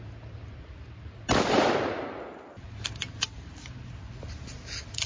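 A single revolver shot about a second in, its report echoing and dying away over about a second before cutting off abruptly. About a second later come three quick sharp clicks, and a louder click near the end.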